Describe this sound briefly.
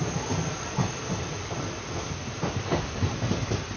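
Moving passenger train heard from inside the coach: a steady low rumble of the running carriage with irregular knocks and clatter from the wheels on the track.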